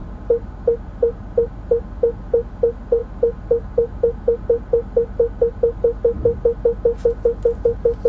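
A car's reverse parking-sensor chime, short beeps at a single pitch that speed up from under three to about four a second as the car backs closer to an obstacle.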